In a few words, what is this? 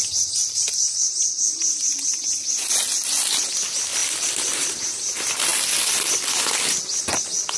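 insect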